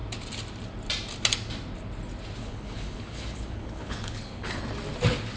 cologne, south, chlodwigplatz, sb bäckerei
soundmap: cologne/ nrw
sb bäckerei am chlodwigplatz, nachmittags
project: social ambiences/ listen to the people - in & outdoor nearfield recordings